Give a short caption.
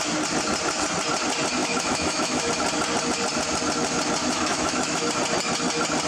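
Diesel engines of hydraulic excavators running steadily under load while digging broken rock.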